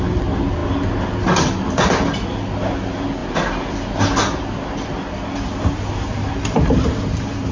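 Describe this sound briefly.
Inside a DB class 612 tilting diesel multiple unit: the steady low hum of the train running, with several sharp knocks and clatters from the vestibule's sliding door and fittings while walking through.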